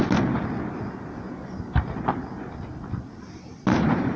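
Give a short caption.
Aerial firework shells bursting in the sky: about six bangs.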